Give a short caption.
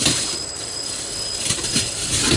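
Close-up handling sounds at a wooden table: a wet wipe rubbing over the tabletop, with scattered taps and a few knocks.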